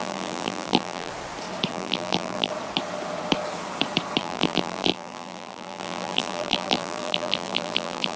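Irregular sharp clicks of a stylus tip tapping a tablet's glass screen during handwriting, coming in clusters of several a second with a short pause in the middle, over a faint steady hum.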